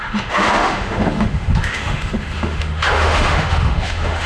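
Water splashing as a landing net scoops a hooked sheepshead beside a kayak, with a second burst of splashing and water streaming off the net as it is lifted out about three seconds in.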